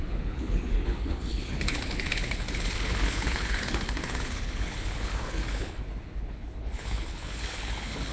Miaoli City, Taiwan - Train traveling through
Construction noise, Train traveling through, Zoom H4n+ Soundman OKM II
Miaoli City, Miaoli County, Taiwan